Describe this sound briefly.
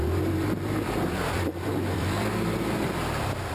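Fast river water rushing over rocks.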